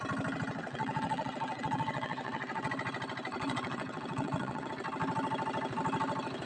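Single-cylinder air-cooled 192F diesel engine running steadily at idle, its firing beat even, with a steady high-pitched tone over it.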